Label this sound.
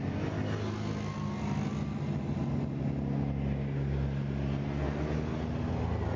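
ATV engine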